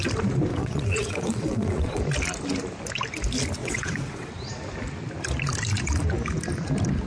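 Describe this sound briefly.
Hands kneading and rinsing cleaned peanut worms in a steel basin of water: irregular splashing, squelching and dribbling.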